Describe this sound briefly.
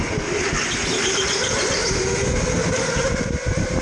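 Electric go-kart motor whining while racing, its pitch wavering up and down with speed, over a dense low rumbling noise.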